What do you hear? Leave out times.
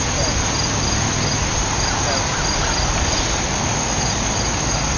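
Steady high-pitched chorus of insects.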